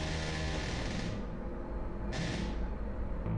doors, Karl Liebknecht Straße, Berlin, Germany - afternoon creaky lullaby for wind and traffic noise, bathroom doors